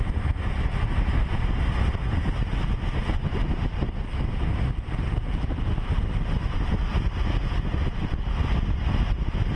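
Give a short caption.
Wind rushing and buffeting over a car-mounted action camera's microphone, with the follow car's engine and road noise underneath.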